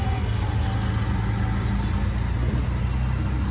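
Auto rickshaw's single-cylinder engine running steadily under way, heard from the open passenger cabin along with road and traffic noise.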